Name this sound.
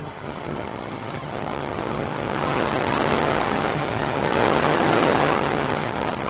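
tarp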